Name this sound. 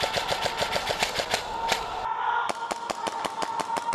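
airsoft gun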